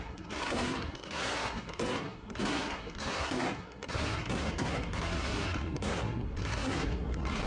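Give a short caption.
A 157-shot consumer fireworks cake firing.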